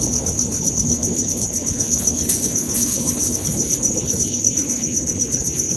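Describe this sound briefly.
Crickets trilling steadily, a faint high, evenly pulsed chirring, over a low steady hum.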